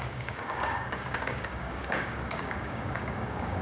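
Laptop keyboard keys tapped in an irregular run of light clicks as a password is typed.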